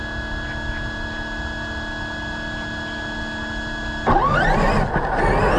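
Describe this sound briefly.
Brushless electric motor of a large RC monster truck whining, its pitch rising and falling as the truck speeds up and slows.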